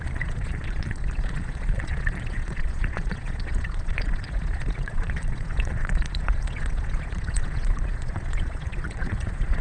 Voverynė, Lithuania, inside the streamlet
Underwater microphone in the streamlet